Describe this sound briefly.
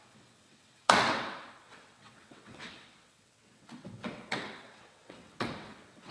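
Toyota FJ Cruiser's plastic front grille being pulled and worked loose from its clips: a series of hard plastic clunks and knocks.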